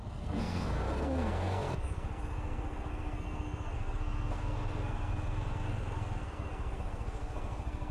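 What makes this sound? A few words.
motorcycle engine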